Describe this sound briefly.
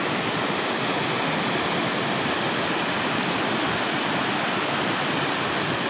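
Water pouring over a long, low concrete weir and churning into white water at its foot: a steady, unbroken rush.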